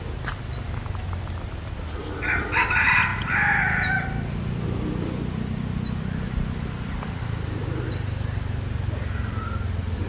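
A rooster crows once, about two and a half seconds in, the loudest sound. A high, short falling bird chirp repeats about every two seconds, over a steady low rumble.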